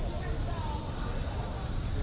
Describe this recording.
In the corner of the road, Protest march, Traffic Sound